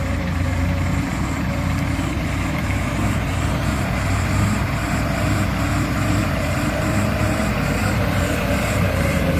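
Heavy diesel truck engine running steadily, with a whine that rises slightly near the end.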